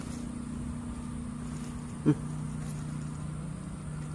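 Steady low mechanical hum, with one short grunt-like voice sound a little over two seconds in.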